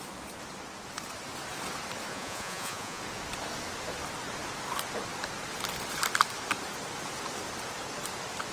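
A trail camera being strapped to a dead tree stump by hand: rustling of strap and undergrowth with scattered sharp clicks, a few together about two-thirds of the way through and one near the end, over a steady woodland background hiss.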